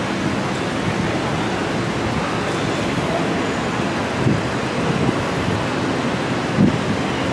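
Steady traffic noise of cars and vans at an airport arrivals curb, with a faint knock near the end.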